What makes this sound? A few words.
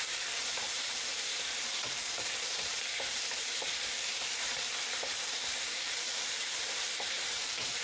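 frying chicken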